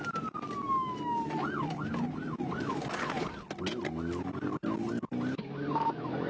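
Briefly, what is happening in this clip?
Police cruiser siren sounding a slow rising-and-falling wail.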